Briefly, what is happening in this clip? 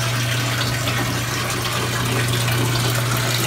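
A faint, steady low hum under a soft hiss.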